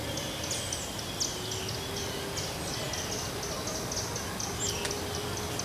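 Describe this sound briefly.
Several birds singing: a quick, steady series of high chirps.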